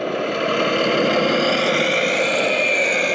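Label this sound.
RC truck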